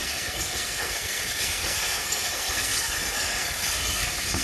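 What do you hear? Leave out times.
Train rolling slowly out of a station, heard from an open carriage window behind GWR Manor class steam locomotive 7820 Dinmore Manor.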